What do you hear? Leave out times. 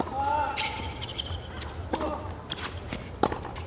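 Tennis rallies on a hard court: repeated racket strikes on the ball.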